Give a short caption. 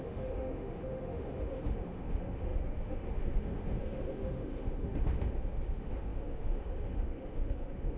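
Appenzeller Bahnen rack train running downhill on its Riggenbach rack line, heard from an open window.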